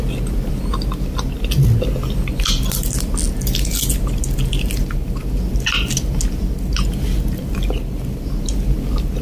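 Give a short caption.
A person chewing and biting into cooked shrimp close to the microphone, with scattered crisp clicks and crunches of the shells.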